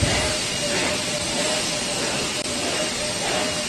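Steady faint hiss of background noise, with a faint steady tone running under it.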